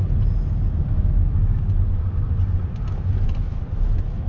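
Hyundai Sonata running at working temperature, heard from inside the cabin as a steady low rumble. It is being listened to for odd noises after a fresh change of its 6-speed automatic gearbox oil.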